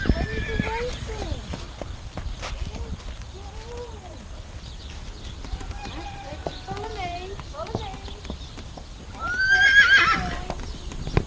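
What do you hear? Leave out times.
Horses whinnying.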